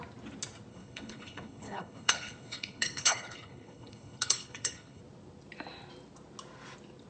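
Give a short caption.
Someone eating noodle soup: a spoon clinks and taps irregularly against a ceramic bowl, with a short slurp late on.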